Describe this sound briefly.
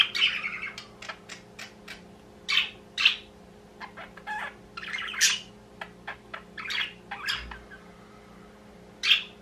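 Budgerigars chattering.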